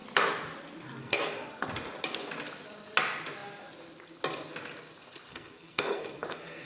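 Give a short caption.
A steel ladle stirring mutton and potato curry in a kadai, scraping against the pan in about five sharp strokes over the steady sizzle of the simmering gravy.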